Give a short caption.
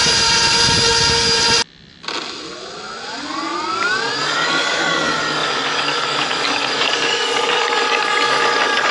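Electric motors and propellers of a four-propeller RC HC-130J model airplane.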